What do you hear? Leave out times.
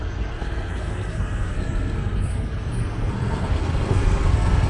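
Steady rumble of road traffic heard from a moving vehicle riding among motorbikes, tuk-tuks and cars, engines and tyres together.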